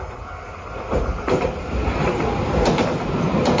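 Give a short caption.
Hiroden 5200-series Green Mover EX articulated low-floor tram crossing a steel girder bridge.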